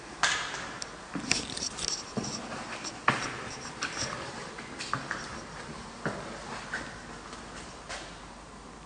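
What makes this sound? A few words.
footsteps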